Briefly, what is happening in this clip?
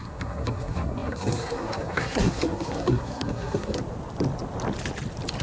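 Wind buffeting the microphone and water slapping and sloshing against a plastic sit-on-top kayak's hull on a choppy sea. Irregular sharp knocks come through.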